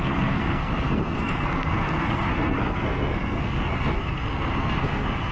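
Wind buffeting the microphone and steady road rumble while riding an MS Energy X10 electric scooter.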